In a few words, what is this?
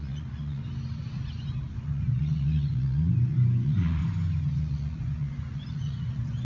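traffic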